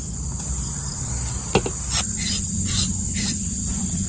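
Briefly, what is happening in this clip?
Kitchen knife scraping along an eel's skin on a wooden chopping block.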